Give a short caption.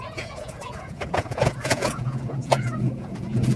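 Scattered knocks and clatter of household items being shifted about on a cabinet shelf.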